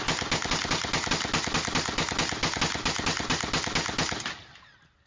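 Gunfire: a single shot, then a rapid, evenly spaced string of shots at about five a second that stops about a second before the end.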